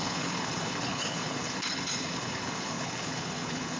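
Spice paste with tomato paste frying gently in oil in a pan, a steady quiet sizzle as it is sautéed. Two sharp clicks come about one and a half seconds in.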